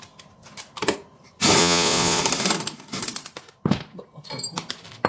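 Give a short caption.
Metal clicks and knocks from hands working on a scooter's open CVT belt drive, its engine stopped.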